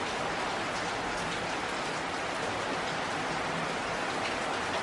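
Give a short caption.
Heavy rain falling steadily on leaves and trees: a dense, even hiss at a constant level, with occasional faint drip ticks.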